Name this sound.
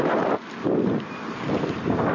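locomotive horn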